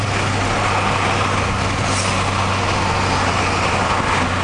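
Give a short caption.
Car engine and tyre noise heard from inside the cabin while driving at steady speed on an open road.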